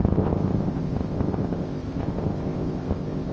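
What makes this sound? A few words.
anti-aircraft gun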